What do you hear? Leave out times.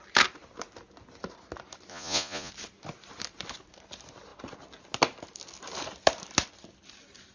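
A cardboard trading-card hobby box (2018 Panini Phoenix football) being torn open by hand.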